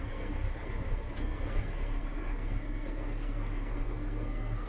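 Claas Arion 430 tractor's four-cylinder diesel running steadily under way in B4, heard from inside the quiet cab: a low hum with a faint whine that rises slightly in pitch in the second half, and a few light clicks.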